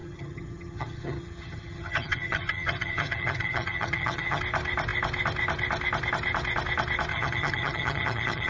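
Homemade single-cylinder, single-acting pneumatic piston engine running on compressed air. Its rotary supply valve and overhead rocker exhaust valve give a quick, even beat of clicks and exhaust puffs that starts about two seconds in. It runs pretty smooth.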